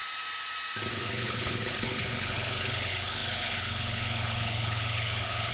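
Cordless drill spinning a hole saw at high speed in forward, its motor whining steadily. About half a second in, the saw's teeth bite into the wall panel and a low, rough cutting noise joins the whine as the saw digs in at the edge of the old hole, with no centre for the pilot bit to grip.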